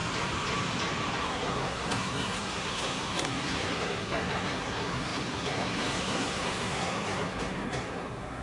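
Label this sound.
traffic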